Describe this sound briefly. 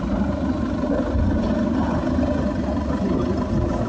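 A steady low background rumble with a faint hum running through it.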